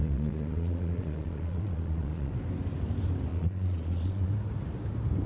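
Wind buffeting the handheld phone's microphone: a steady low rumble.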